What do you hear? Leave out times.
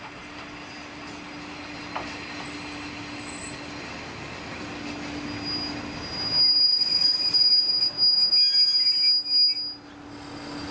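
KiHa 28 and KiHa 52 JNR-type diesel railcars pulling in to stop: the diesel engines' drone grows louder as they approach.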